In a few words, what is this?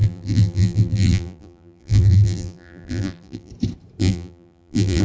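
knife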